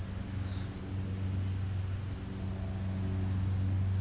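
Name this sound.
machine hum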